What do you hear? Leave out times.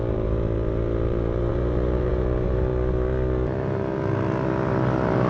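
Suzuki Satria F150's fuel-injected single-cylinder engine running through an R9 Mugello racing exhaust, accelerating through the gears: the exhaust note climbs in pitch and drops back at each upshift, several times over.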